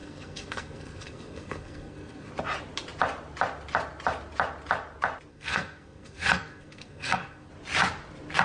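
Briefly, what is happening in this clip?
Chinese cleaver slicing cabbage into fine shreds on a wooden cutting board. A few scattered knocks of the blade on the board.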